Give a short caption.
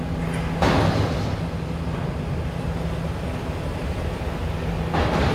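Steady low drone of the MS Chi-Cheemaun ferry's engines under way, with three swelling rushes of noise.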